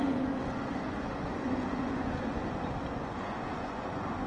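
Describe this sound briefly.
A Norfolk Southern freight train led by three diesel locomotives passing through the crossing: steady rolling noise of the train on the rails.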